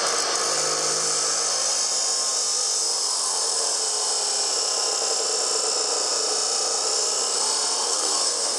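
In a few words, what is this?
chop saw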